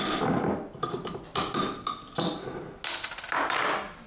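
Bottle opener prying the metal crown cap off a glass bottle of hard cider, with the bottle handled after: a run of sharp clicks and knocks spread over a few seconds.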